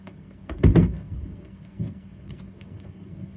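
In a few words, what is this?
glue gun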